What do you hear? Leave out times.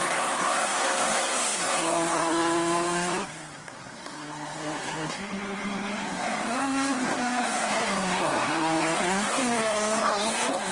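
Rally car engines revving hard through a tight bend, the engine note rising and falling with gear changes and lifts, with tyre squeal.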